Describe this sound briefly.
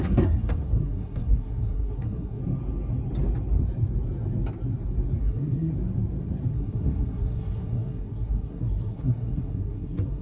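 W class tram running along the track, heard from on board: a steady low rumble with scattered sharp clicks and knocks.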